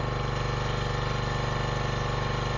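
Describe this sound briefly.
Huskee 22-ton gas log splitter's small engine running steadily, its note shifting briefly a few times as the hydraulic ram is worked to split wood.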